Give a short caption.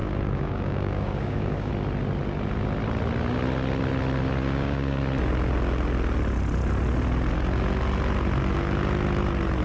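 Paramotor engine and propeller running at a steady high throttle.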